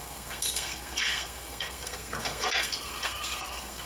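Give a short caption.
Hand tools working on a V8 engine and automatic transmission assembly: irregular short spurts of metal clicking and clinking.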